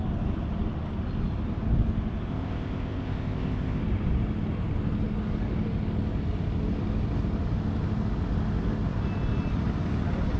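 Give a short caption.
A boat's engine droning steadily at one low pitch.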